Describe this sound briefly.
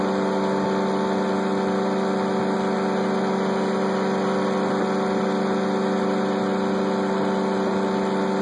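Ultralight aircraft's engine and propeller running hard through the takeoff roll and climb.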